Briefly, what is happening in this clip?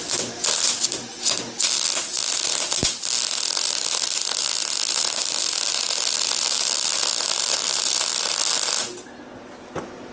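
Wire-feed welder arc welding the steel end of a lawn roller.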